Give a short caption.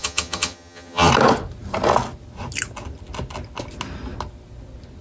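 Handling noise from loading a Colt Walker cap-and-ball revolver.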